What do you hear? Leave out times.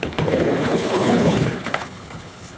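Skateboard wheels rolling back and forth across a mini ramp.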